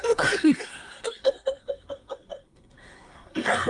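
A man laughing hard into a close microphone: a run of short, fading "ha" pulses, about five a second, then a brief pause and a louder burst of laughter near the end.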